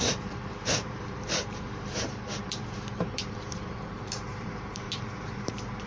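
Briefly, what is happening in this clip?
Irregular short rustles, snaps and clicks of long-stemmed white roses being handled as they are cleaned, with the outer petals pulled off by hand.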